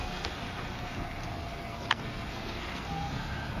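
Small boat's motor running steadily on the water with wind on the microphone, a faint droning tone held under the noise, and one sharp click about two seconds in.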